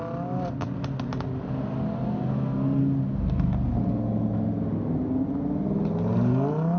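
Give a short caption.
Lamborghini supercars, among them a Huracán V10 and an Aventador V12, accelerating away one after another. Their engines rev up in repeated rising sweeps with brief dips between gears, and a few sharp cracks come from the exhausts.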